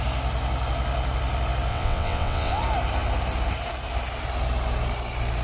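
Swaraj 843 XM tractor's three-cylinder diesel engine running hard as the tractor labours through deep sand, with a fast low throb. A second tractor's engine runs close behind it. A vehicle horn starts sounding near the end.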